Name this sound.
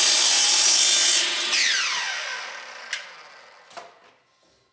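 mitre saw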